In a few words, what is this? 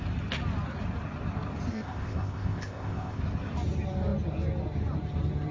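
reversing alarm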